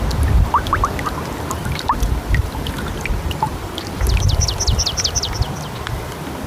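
Water dripping and trickling quietly around a gliding kayak, with a few small clicks. About four seconds in, a bird sings a quick run of high notes, each sliding downward.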